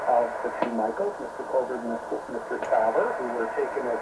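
A station announcer's voice coming from the Drake 2B receiver's loudspeaker, narrow and band-limited like AM radio, received on the broadcast band through the plug-in LF up-converter.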